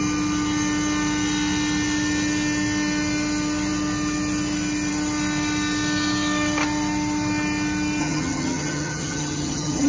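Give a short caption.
CNC router spindle running steadily as it cuts a Japanese cedar (sugi) slab, a high steady whine over the noise of the cut.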